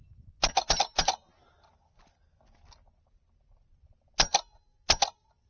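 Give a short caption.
Edgun Leshiy 2 .25-calibre PCP air rifle firing sharp shots.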